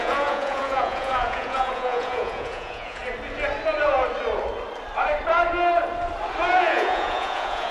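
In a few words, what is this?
male voice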